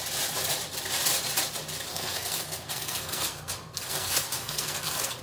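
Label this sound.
aluminium foil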